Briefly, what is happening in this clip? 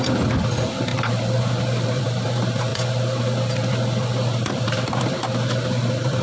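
Toyota Hiace's four-cylinder diesel engine running at a steady idle: an even low hum with scattered light clicks.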